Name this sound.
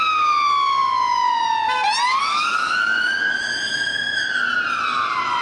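siren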